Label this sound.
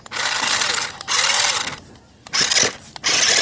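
RC car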